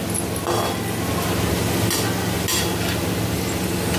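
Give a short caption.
Potato pieces sizzling steadily as they shallow-fry in a steel kadhai, while a perforated steel slotted spoon stirs them, scraping and knocking against the pan several times.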